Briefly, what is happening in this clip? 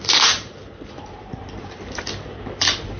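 Gift-wrapping paper rustling and crinkling as it is handled and pulled off a box, in several short bursts.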